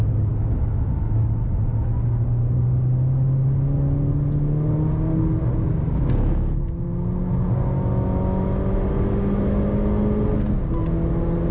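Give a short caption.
Mini Cooper engine heard from inside the cabin under hard acceleration, revs climbing steadily through the gears.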